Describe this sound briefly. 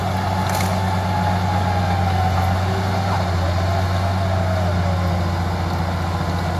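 Crawler bulldozer's diesel engine running steadily under load while the dozer pushes into trees, with a wavering whine over the low engine drone.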